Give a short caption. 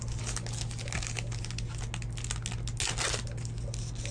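Plastic wrappers of 2019 Bowman baseball card packs crinkling and tearing as packs are ripped open and the cards inside are handled, in short scattered bursts of rustling. A steady low hum runs underneath.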